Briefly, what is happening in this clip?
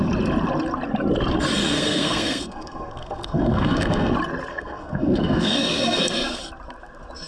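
Scuba diver breathing through a regulator underwater.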